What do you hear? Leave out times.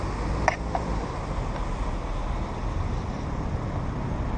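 A car driving through city traffic on a wet street: steady engine and tyre noise.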